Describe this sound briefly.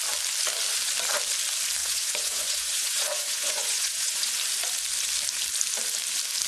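Sliced onions sizzling in hot oil in a non-stick pan while a wooden spatula stirs them: a steady high hiss with soft, irregular scraping strokes. The onions are being sautéed until they turn translucent.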